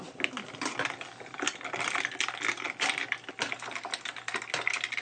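Ice cubes clinking and rattling against a drinking glass as a drink is stirred with a stick: a quick, uneven run of small clicks.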